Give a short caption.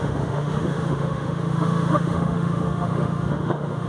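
Motorcycle engine running at a steady cruise, heard from on board with road noise.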